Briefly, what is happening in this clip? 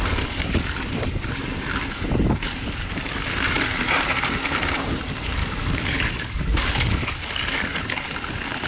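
Mountain bike riding down a dirt trail: wind rushing over the handlebar-mounted camera's microphone and tyres rolling on dirt, with frequent knocks and rattles as the bike goes over bumps.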